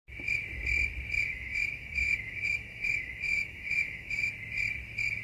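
A cricket singing: a steady high trill that swells and fades about twice a second, starting just after the beginning, over a faint low rumble.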